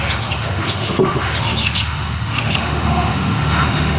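Newly hatched ducklings peeping: many short, high peeps in quick runs from several birds at once. A single sharp knock sounds about a second in, over a steady low hum.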